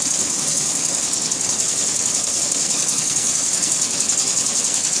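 Peanut chopping machine running steadily, a continuous mechanical drone with a fast, even rattle.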